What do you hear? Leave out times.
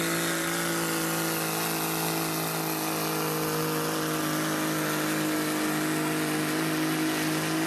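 Dodge Ram diesel pickup engine in the 2.6 (turbo-limited) diesel class under full load pulling a weight-transfer sled.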